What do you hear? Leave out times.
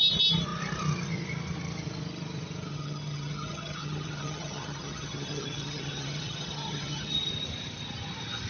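A procession of motorcycles and scooters riding slowly past, their engines running in a steady low hum.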